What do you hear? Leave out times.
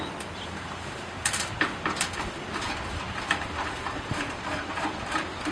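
Screwdriver working the screws of an air-conditioner condenser's wire fan guard.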